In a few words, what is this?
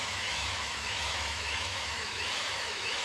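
power drill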